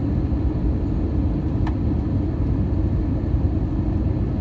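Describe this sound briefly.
Airbus A319 cabin noise heard from a window seat over the wing during descent.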